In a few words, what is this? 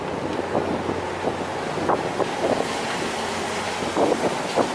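wind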